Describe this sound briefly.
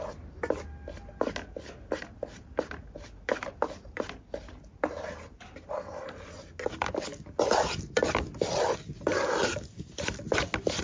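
Wooden spatula scraping and stirring halva in a metal pan, in quick repeated strokes.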